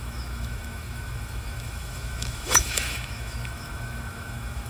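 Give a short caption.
Golf iron striking the ball off fairway turf.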